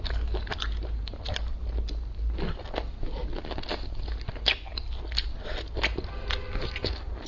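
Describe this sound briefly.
Close-miked biting and chewing as meat is eaten off a glazed fried pork rib, with dense, sharp mouth clicks throughout.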